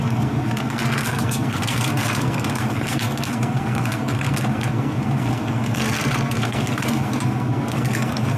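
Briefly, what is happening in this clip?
Baking paper crinkling and rustling in several short bouts as it is handled and slid over a metal baking tray.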